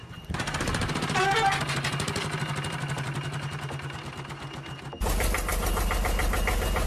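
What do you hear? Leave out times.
Small electric motor of a homemade wired toy tractor running, with a fast buzzing rattle.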